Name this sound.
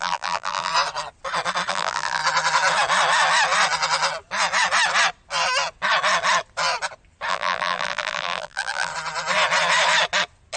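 whistling, geese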